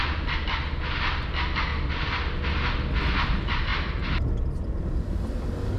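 Car driving along a road, a steady low rumble of engine and tyres heard from inside the cabin. Over it, for the first four and a half seconds, a loud high buzz pulsing a few times a second, which then stops abruptly.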